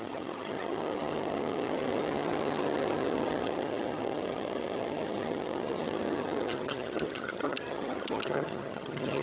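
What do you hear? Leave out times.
Surf breaking and water rushing around a sea kayak, with wind on the microphone.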